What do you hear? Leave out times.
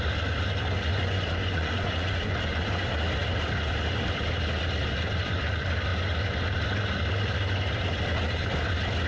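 Box stock outlaw kart engine running steadily, heard on board, with other karts' engines around it.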